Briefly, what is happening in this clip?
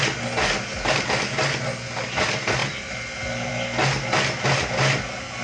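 Industrial sewing machine stitching a bag panel in short bursts as the seam is guided around a curve, its motor humming steadily underneath.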